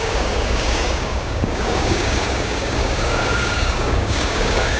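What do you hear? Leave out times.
Small passenger ferry coming in to the pier: water washing and wind noise over a low rumble.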